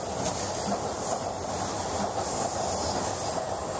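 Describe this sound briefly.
Container freight train hauled by a DE10 diesel-hydraulic locomotive running past on a curve, its wagon wheels rumbling and squealing on the rails.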